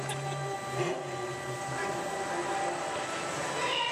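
Radiator Springs Racers ride vehicle running along its track: a steady mechanical hum and rumble with several held tones, and a low drone that drops away within the first second.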